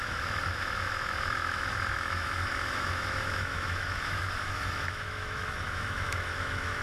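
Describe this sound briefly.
Racing kart engine running at speed, heard from the driver's helmet-mounted camera, its pitch rising and falling with the throttle through the corners.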